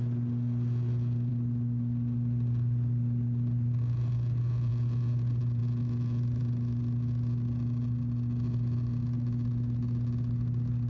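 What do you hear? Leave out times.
Cabin sound of an ATR 42-600 turboprop taking off: its Pratt & Whitney PW127 engines and six-blade propellers spool up to takeoff power.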